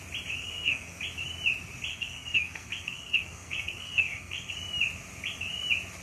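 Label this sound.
bird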